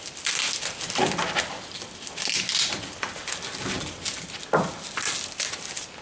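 Fabric strap of a paracord grab handle rustling and scraping as it is worked by hand around a side-by-side's roll-cage bar, in a few short scratchy spells, the loudest about a half and two and a half seconds in.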